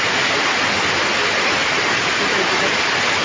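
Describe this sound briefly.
Heavy rain pouring down onto a flooded street, a loud steady hiss.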